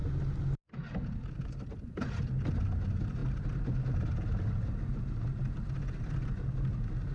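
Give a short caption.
Outboard motor of a 2002 Carolina Skiff running steadily.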